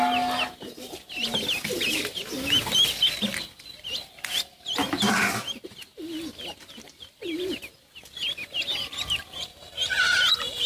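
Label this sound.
duckling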